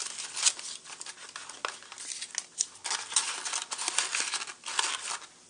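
White paper crinkling and rustling in quick crackles as torn paper scraps are pressed and stuffed into a folded origami water bomb. It falls quiet shortly before the end.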